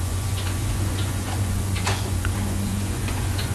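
A few irregularly spaced clicks of laptop keys and touchpad over a steady low hum.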